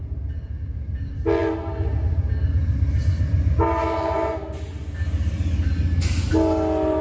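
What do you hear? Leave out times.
Amtrak GE Genesis P42DC diesel locomotive sounding its chorded air horn for a grade crossing as it approaches. It gives a series of about eight blasts, mostly short.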